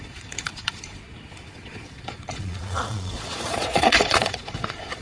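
Scattered light clicks and clinks, with a cluster of sharper, louder clicks about four seconds in.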